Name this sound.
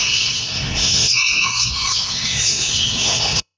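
birds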